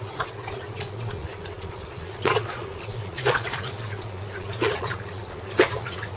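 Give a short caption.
Water splashing in a shallow plastic wading pool as a Jack Russell terrier puppy paws and bites at it.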